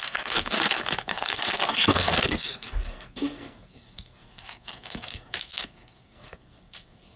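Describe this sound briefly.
A Magic.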